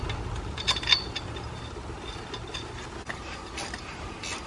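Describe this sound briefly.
Light metallic clicks and clinks of hand work on a truck's front driveshaft and U-joint, parts and a small wrench being handled.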